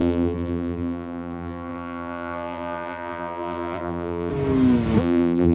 West Kingsdown, UK - World Superbikes 2002 ... Sidecar Qual ...
World Superbikes ... Sidecar Qual ... one point stereo to minidisk ... date correct ... time possibly not ...